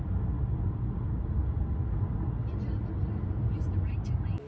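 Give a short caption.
Road and wind noise inside a car driving at highway speed.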